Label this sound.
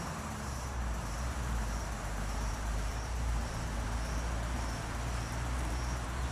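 vehicle engine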